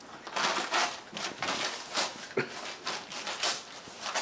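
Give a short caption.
Border Collie puppy panting in irregular bursts of breathy noise while it plays.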